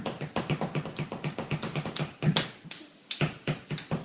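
A fast, uneven run of light, sharp claps, several a second, typical of a baby clapping his hands.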